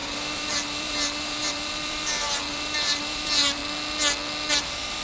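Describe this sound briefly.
Electric nail drill running with a steady whine.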